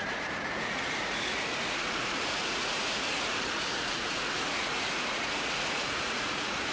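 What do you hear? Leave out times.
Loud, distorted wind rush mixed with the whine of an electric RC glider's brushed motor and propeller, picked up by the camera on board.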